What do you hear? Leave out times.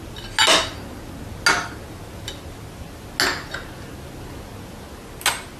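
Stainless steel cocktail shaker, jigger and martini glass set down and handled on a granite countertop: a dozen or so sharp clinks and knocks of metal and glass on stone, each with a brief ring, coming in clusters with pauses between.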